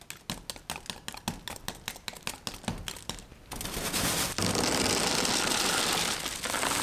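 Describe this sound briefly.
Handmade hard candy being cut and handled: scattered sharp clicks and clinks.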